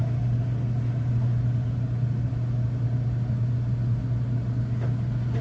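Whirlpool Duet front-load washing machine running on a test fill after its clogged drain pump was cleared: a steady low hum with an even wash of water and machine noise.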